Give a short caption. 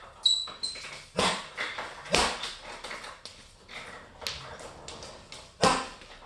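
Gloved punches landing on a hanging heavy bag: irregular single thuds and short pairs.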